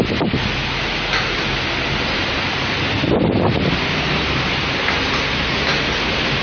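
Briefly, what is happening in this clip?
Steady rushing noise with a low hum, typical of wind or handling noise on a camera microphone.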